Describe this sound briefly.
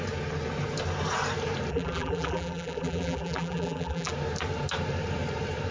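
Steady low hum at a gas stove where a coconut curry is simmering in a frying pan.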